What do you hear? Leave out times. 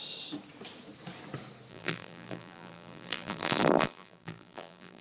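A dog nosing and brushing against a handheld phone, making scattered knocks, rubs and rustles.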